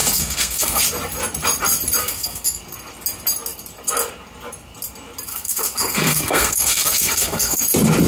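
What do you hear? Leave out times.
Two dogs playing rough together: dog sounds mixed with scuffling and many irregular short clicks and knocks.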